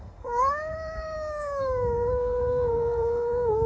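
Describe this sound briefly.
A domestic cat yowling in two long, drawn-out caterwauls whose pitch wavers up and down, with a short break between them. This is territorial yowling at a rival cat that has come into its territory.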